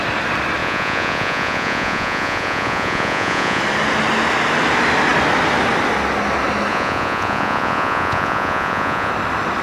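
Steady traffic noise that swells to a peak about halfway through and then eases off, as a vehicle passes by.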